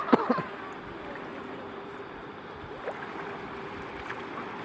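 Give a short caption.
Shallow sea water and surf washing steadily around wading legs.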